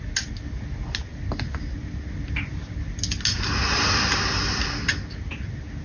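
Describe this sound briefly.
A handful of faint, sharp clicks of a small metal driver tool working a folding knife's proprietary pivot screw.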